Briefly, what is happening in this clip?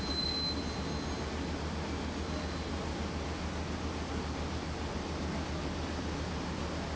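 Cummins ISC inline-six diesel engine of a 1999 Nova Bus RTS, heard from the rear seat right by the engine, running with a steady low drone.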